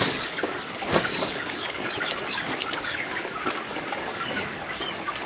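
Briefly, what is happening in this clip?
A large flock of parent-breeder chickens at the feeders.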